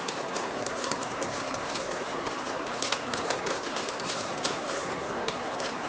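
Cut paper crackling and rustling as a folded paper-cut pattern is unfolded and pressed flat: many short, sharp crackles over a steady hiss.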